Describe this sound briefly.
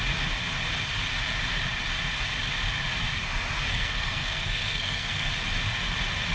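Gas Gas EC 125's single-cylinder two-stroke engine under way, heard over wind noise on a helmet-mounted camera.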